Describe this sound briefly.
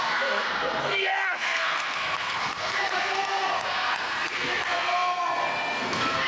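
Basketball bouncing and being dribbled on a gym floor, with many sharp knocks. A continual hubbub of overlapping voices and shouts from spectators and players echoes in the gym hall.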